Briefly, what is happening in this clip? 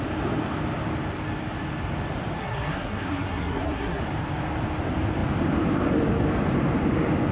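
McDonnell Douglas MD-11 trijet's engines running on final approach and into the landing flare: steady jet engine noise with a low rumble.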